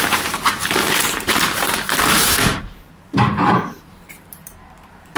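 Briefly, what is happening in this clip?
Plastic courier mailer bag crinkling and rustling as it is handled and cut open with scissors, in stop-start bursts with short pauses between them.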